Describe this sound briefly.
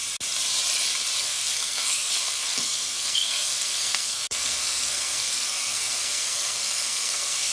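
Strips of meat frying in hot oil in a pot.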